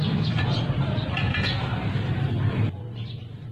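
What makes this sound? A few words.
birds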